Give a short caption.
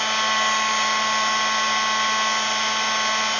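Electric craft heat tool running steadily, a fan-motor whine over an airy hiss, as it heats cardstock petals so they curl without creasing.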